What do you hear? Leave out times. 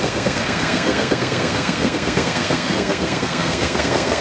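Freight train cars rolling past close by, steel wheels clicking over the rail joints in a steady rhythm.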